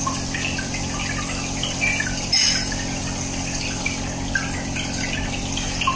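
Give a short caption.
Aquarium air bubbler: a stream of air bubbles rising and breaking at the water surface, giving scattered small plops and gurgles.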